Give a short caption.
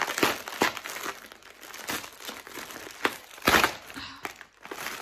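Plastic packaging crinkling and crackling as it is unwrapped by hand, unevenly.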